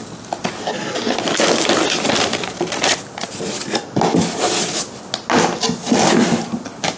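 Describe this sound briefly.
A graphics card's cardboard retail box being handled and opened by hand: irregular tapping, scraping and crinkling of cardboard and plastic packaging.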